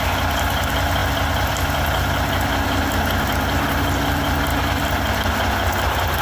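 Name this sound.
truck engine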